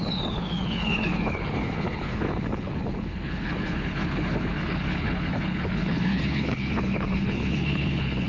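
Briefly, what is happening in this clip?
6.6-litre LLY Duramax V8 turbodiesel with a 64mm turbo and straight-piped 3-inch downpipe, driving.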